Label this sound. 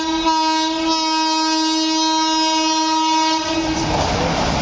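train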